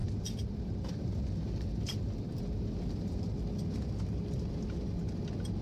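Inside an airliner's cabin during the landing roll: a loud, steady rumble of the engines and the wheels on the runway, with light rattling clicks from the cabin fittings.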